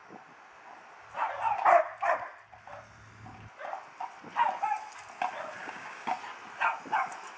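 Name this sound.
dog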